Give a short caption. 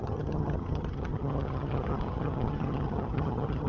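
Wind rumbling on the microphone, mixed with tyre noise and light clicking rattles from a mountain bike riding a dirt track.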